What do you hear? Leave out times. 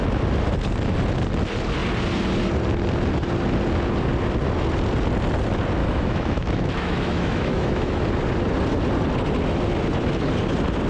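Racing kart engine running hard on track, heard from the onboard camera mounted on the kart, with wind noise over the microphone.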